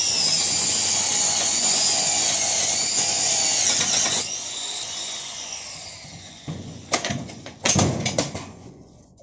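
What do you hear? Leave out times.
Electric angle grinder running against a bicycle's steel frame, its whine sagging in pitch as it bites.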